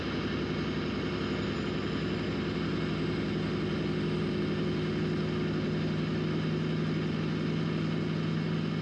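Semi truck's diesel engine pulling at a steady highway cruise, a constant low drone heard from inside the cab over road and wind noise.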